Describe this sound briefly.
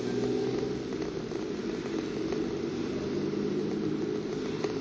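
Steady low drone of a car's engine and tyres on the road, heard from inside the moving car.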